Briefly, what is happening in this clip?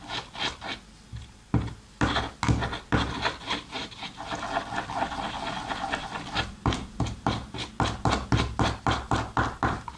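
Metal spoon stirring glue slime in a small plastic tub.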